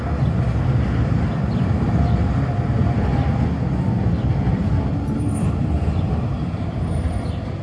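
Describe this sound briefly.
Two coupled NGTW6 'Leoliner' articulated trams passing, steel wheels on rails.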